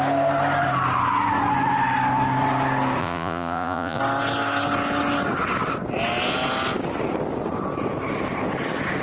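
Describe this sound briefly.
BMW E36 coupe's engine revving up and falling back again and again through the corners, with tyres squealing as the car slides. The sound breaks off sharply a few times where the footage is cut.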